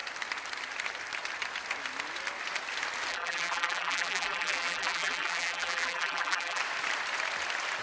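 Large concert audience applauding, a dense crackle of many hands clapping, with a few voices calling out over it; the applause swells a little about three seconds in.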